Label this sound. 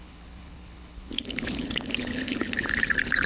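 water pouring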